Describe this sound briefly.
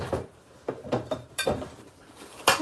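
Dishes and cutlery clattering as they are handled: a few separate knocks and clinks.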